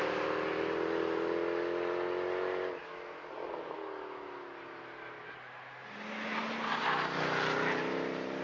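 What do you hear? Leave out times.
Mercedes CLK63 AMG Black Series' 6.2-litre V8 accelerating hard past in several passes, its note climbing in pitch through the gears and dropping at each upshift.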